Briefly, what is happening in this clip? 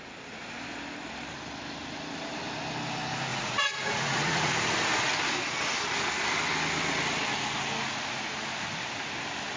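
Decorated dekotora truck driving past on a wet road, its engine and tyre hiss swelling as it passes and fading as it goes away, while its air horns sound a string of short notes that change pitch.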